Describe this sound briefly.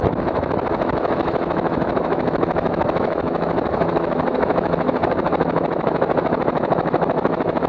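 Helicopter in steady low flight, heard from on board: an unbroken drone of rotor and engine with a steady low hum.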